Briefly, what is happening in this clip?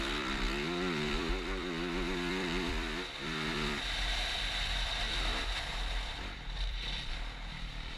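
Yamaha motocross bike engine revving hard up and down through the gears, the throttle chopped and reopened several times over jumps, with heavy wind buffeting on the helmet-mounted microphone.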